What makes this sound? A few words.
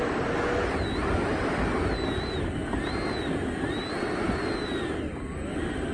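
ducted fan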